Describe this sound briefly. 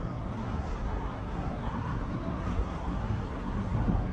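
Steady low rumble of city street traffic.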